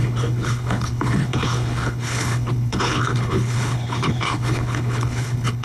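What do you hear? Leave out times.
Irregular scratching and rasping as a hand tool is dragged through wool on the fine carding cloth of a Brother drum carder's large drum.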